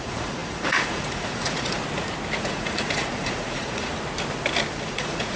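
A sharp knock about half a second in, then faint, scattered short scraping strokes of a block of cheese being grated on a box grater.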